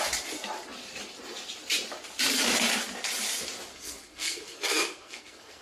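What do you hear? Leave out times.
Pringles crisps crunching as they are chewed, mixed with crisps rattling and scraping in a cardboard Pringles tube as it is shaken: a string of irregular crackly bursts.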